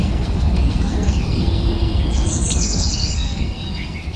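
Birdsong: several birds chirping, with a quick run of repeated descending notes about two to three seconds in, over a low steady rumble. It all fades out near the end.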